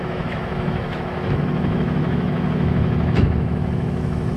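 Vehicle engine idling steadily, with a single sharp metallic click about three and a half seconds in.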